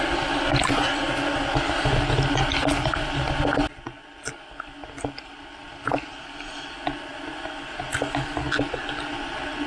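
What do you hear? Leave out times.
Muffled ocean water sloshing and lapping against a waterproof camera housing held at the surface, with scattered knocks and clicks from splashes and handling.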